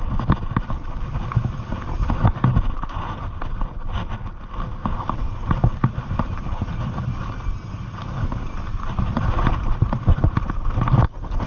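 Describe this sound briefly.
Mountain bike rolling down a dirt singletrack: tyres crunching over dirt and stones, and the bike rattling and knocking over bumps, with a constant low rumble of wind on the microphone.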